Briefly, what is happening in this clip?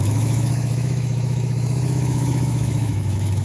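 Monster truck ride truck's engine running, heard from the open passenger cage.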